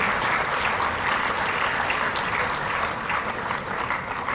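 Audience applauding, the clapping dying down toward the end.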